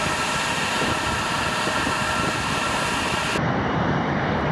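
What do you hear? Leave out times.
Jet engines of a Tupolev Tu-160 bomber running at high power: a loud, steady rush of engine noise.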